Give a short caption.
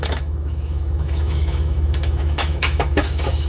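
A few light clicks and taps of small items being handled.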